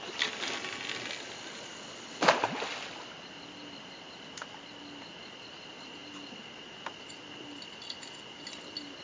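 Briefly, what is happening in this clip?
A fishing rod being cast.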